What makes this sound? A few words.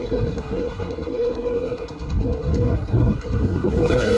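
steam whistle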